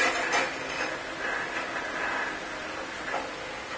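Clockwork movement of an 1886 mechanical living picture running, a faint steady whirr with ticks and a couple of sharper clicks near the start as it works the fishing rods.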